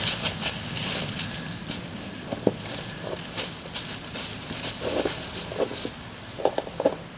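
Dry fallen leaves rustling and crunching: a rake scratching through them at the start, then quieter patter as a dog walks about in the leaves, with a few short soft sounds near the end.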